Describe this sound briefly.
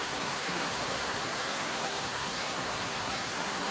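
Mountain stream rushing steadily over rocks.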